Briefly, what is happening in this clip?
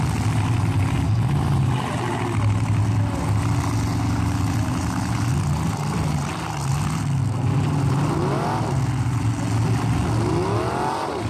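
Demolition derby cars' engines running and revving together, their pitch stepping up and down.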